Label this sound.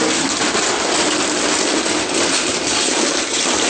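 chip bag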